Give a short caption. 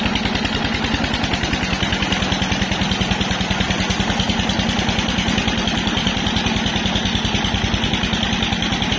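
Old Petter diesel engine running steadily with a fast, even train of exhaust beats as it drives an irrigation water pump.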